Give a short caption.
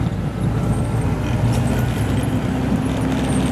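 Motor grader's diesel engine running under load as it plows a snow-covered road, a steady low drone.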